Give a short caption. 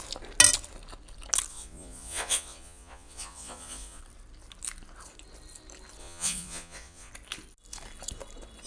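Close-up eating sounds: repeated crunchy bites and chewing of gobi pakoda (deep-fried cauliflower fritters) and masala noodles, in many short, irregular crunches.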